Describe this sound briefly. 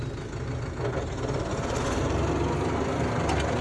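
Farm tractor's diesel engine running steadily as it pulls a disc plough through the soil.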